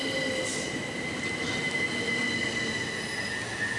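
Class 377 Electrostar electric train rolling close past along the platform as it slows to stop, with a steady high-pitched whine over the rumble of its wheels.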